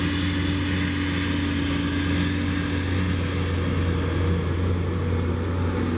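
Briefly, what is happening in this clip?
Claas Jaguar 960 forage harvester chopping ryegrass, with Fendt tractors hauling trailers beside it: a steady, loud engine and machinery drone with a deep hum.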